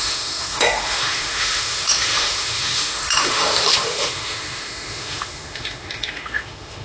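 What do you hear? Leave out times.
Papad frying in hot oil in a metal karahi: a steady sizzle, with a handful of sharp clicks as two metal spatulas press it against the pan.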